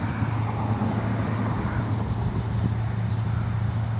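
Steady outdoor background noise: a constant low hum under an even hiss, with no distinct events.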